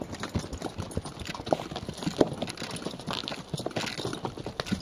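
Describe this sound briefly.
Several horses' hooves clip-clopping at a walk on a dusty dirt trail: a steady, uneven run of hoof knocks.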